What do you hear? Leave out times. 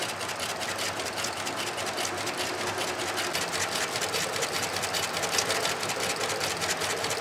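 Richpeace computerised carbon-fibre stitching machine sewing carbon-fibre wire down onto felt: the needle head runs with a rapid, even stitching clatter.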